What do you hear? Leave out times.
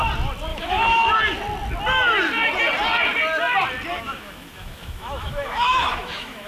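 Voices shouting and calling to one another across a rugby league pitch during open play, overlapping in short bursts.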